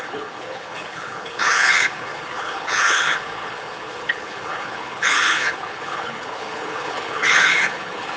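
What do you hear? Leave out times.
Crows cawing.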